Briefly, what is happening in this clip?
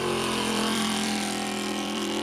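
High-performance speedboat engine running hard at speed.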